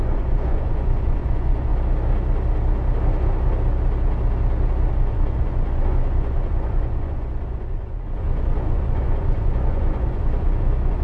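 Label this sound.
rumble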